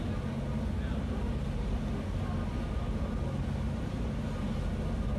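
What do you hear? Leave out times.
Steady low drone of a harbour ferry's engines while it is underway, with a constant hum and no change in pace.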